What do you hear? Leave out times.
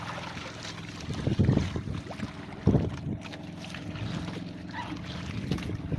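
Wind buffeting the microphone over water slapping and splashing beside a small wooden outrigger boat, as a squid on a hand line is hauled in and lifted aboard.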